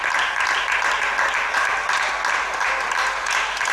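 Table tennis ball clicking on the table and off the bats in a rally, a quick uneven run of sharp ticks about three or four a second.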